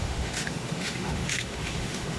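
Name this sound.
clicks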